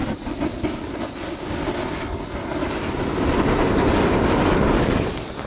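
Charcoal burning fiercely in liquid oxygen poured onto a kettle grill: a loud rushing fire noise full of crackles and pops. It builds for about four seconds, peaks, then falls away sharply near the end.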